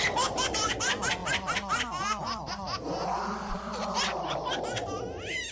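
Laughter added over the clip: a long run of quick 'ha-ha' pulses, about four or five a second, that fades out near the end.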